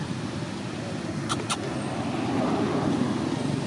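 Steady low background rumble, with two sharp clicks about one and a half seconds in.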